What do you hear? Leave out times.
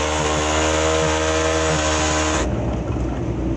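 Single-cylinder engine of a 70cc motorcycle running, its pitch wavering up and down.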